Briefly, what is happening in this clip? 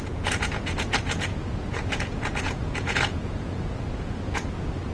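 Qiyi MS 4x4 speedcube being turned fast by hand: bursts of rapid plastic clicking and clacking as the layers snap round, broken by brief pauses between move sequences.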